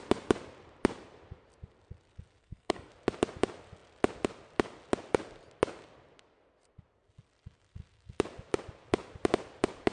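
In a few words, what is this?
fireworks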